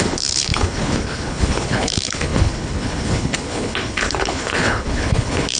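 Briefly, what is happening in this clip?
Socket ratchet wrench clicking in four short bursts as it is swung back and forth to run down hub bolts, with scattered metal clicks and taps from the socket and bolts. The bolts are being drawn in snug, which loads the hub's tapered roller bearings.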